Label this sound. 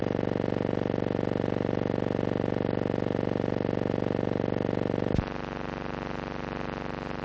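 film noise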